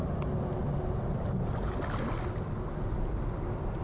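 River water rushing steadily past the bank, with wind rumbling on the microphone.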